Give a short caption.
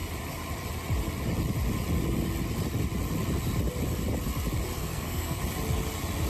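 Wind rushing over the microphone of a camera on a moving road bike: a loud, steady rumble with irregular low buffeting.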